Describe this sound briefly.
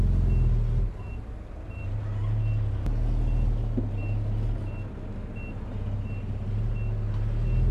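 Komatsu bulldozer's diesel engine running under load, its pitch stepping up and down.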